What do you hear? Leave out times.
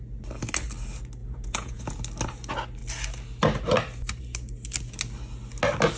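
Hands working with tape and a thin foil transfer sheet on a craft table: tape being peeled and torn, the foil crinkling, and a few sharp taps of hard plastic on the tabletop. The sounds come in bursts with quiet pauses between.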